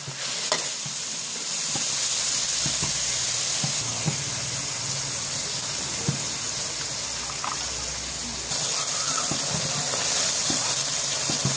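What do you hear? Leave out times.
Food sizzling steadily in hot oil in a wok while a metal spatula stirs and scrapes it, with scattered sharp clicks of the spatula against the pan.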